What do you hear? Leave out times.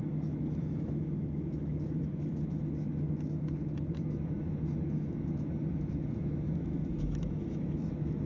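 Boeing 737-800's CFM56-7B jet engines running at low taxi power, heard from inside the cabin as a steady drone with a low hum.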